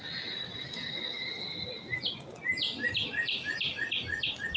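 A songbird singing faintly: a thin, held high note, then a run of about eight quick downslurred notes at roughly three a second.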